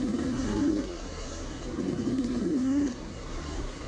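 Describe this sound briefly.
Dirt bike engine heard close up from the rider's position as the bike is ridden off.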